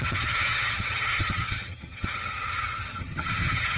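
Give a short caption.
Skis sliding and scraping over firm spring snow on a downhill run, a steady hiss with short scrapes at the turns. Wind rumbles on the microphone underneath.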